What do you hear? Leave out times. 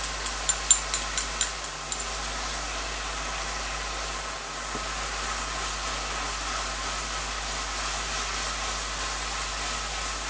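Chicken and vegetables sizzling in a frying pan as they are stir-fried with a spatula, a steady hiss.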